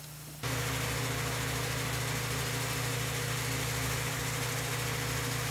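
A machine running in the cellar, a steady hum with an even hiss, which starts abruptly about half a second in and holds steady.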